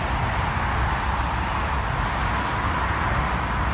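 Wind buffeting the microphone over a steady hiss of distant background noise, with a faint short high chirp about a second in.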